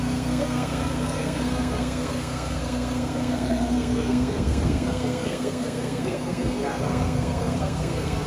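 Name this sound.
engine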